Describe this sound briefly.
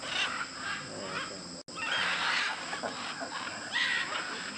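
A large mixed flock of macaws (scarlet, red-and-green and blue-and-yellow) calling, with harsh, overlapping squawks and screeches coming in irregular bursts. A steady, high-pitched insect drone runs underneath.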